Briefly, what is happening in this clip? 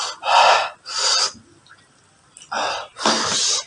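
A man breathing hard in and out through his open mouth.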